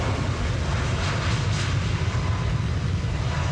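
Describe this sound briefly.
Jet airliner engines running.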